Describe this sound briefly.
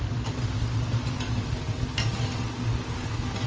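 Guna dough pieces sizzling steadily as they deep-fry in hot ghee in a kadhai, with a few sharp clicks of a spoon stirring them against the pan. A steady low hum runs underneath.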